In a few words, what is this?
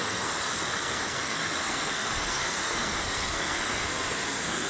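stream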